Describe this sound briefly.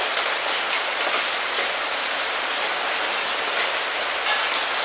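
Steady rain falling on a puddle strewn with fallen maple leaves: an even hiss with many separate drops hitting sharply throughout.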